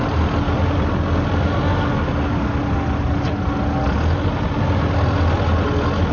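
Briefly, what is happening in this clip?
1999 Ford New Holland TS100 tractor's turbocharged Genesis 5.0 L four-cylinder diesel engine running steadily as the tractor drives slowly and turns on gravel.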